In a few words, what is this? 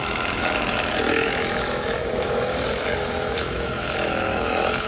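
massage gun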